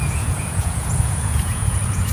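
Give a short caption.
Seven-week-old puppies playing on grass: faint scuffling and a few brief yips.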